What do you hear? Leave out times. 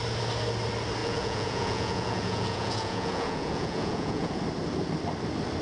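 Diesel-hauled freight train passing close by.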